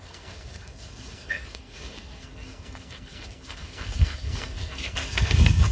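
German Shepherd puppies playing in grass: a short high squeak about one and a half seconds in, then rustling and thumps from about four seconds in, loudest near the end as a puppy comes right up close.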